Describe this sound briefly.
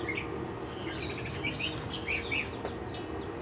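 Electric arc welding on steel plate: a loud crackling hiss.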